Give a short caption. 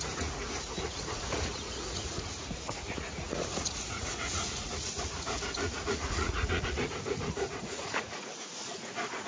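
A German Shepherd-type dog panting steadily and rhythmically, with scattered small clicks and rustles.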